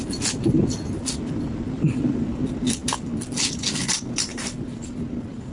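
Small kitchen knife slicing an onion held in the hand: irregular runs of short, crisp snicks as the blade cuts through the layers, in two flurries with a pause between.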